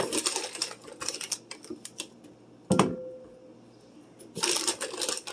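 Dry baking mix being measured into a glass mixing bowl with a metal measuring cup: two stretches of scraping and tapping, with one sharp knock of the cup against the glass about two and a half seconds in that rings briefly.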